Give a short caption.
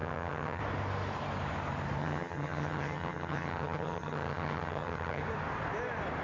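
Steady road traffic noise from cars passing along the roadside, with a low engine hum underneath.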